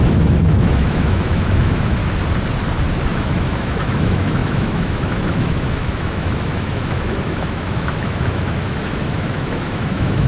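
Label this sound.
thunderstorm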